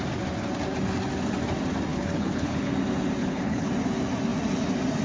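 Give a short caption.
Diesel engines of heavy harvest machinery running steadily close by: a Claas Jaguar self-propelled forage harvester chopping corn silage and John Deere tractors hauling silage wagons.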